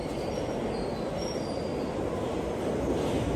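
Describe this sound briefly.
London Underground Piccadilly line 1973 Stock train arriving at the platform.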